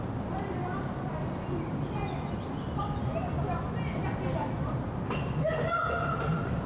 This place will be (most probably) soon destroyed. The real estate developer Matexi plans to build luxury housing on an area of more than 2 hectares of green space in the heart of the city of Liege.
In the meantime, kids are playing around, they imagine some stories and some souls in the building.
(we were recording from the window and they were in the grass below)
Wallonie, België / Belgique / Belgien, 7 July, 16:54